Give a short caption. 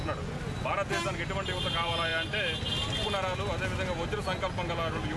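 A man speaking continuously, over a steady low rumble of road traffic.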